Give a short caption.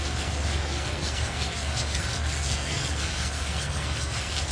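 A person's hands rubbing palm against palm, a repeated dry rubbing.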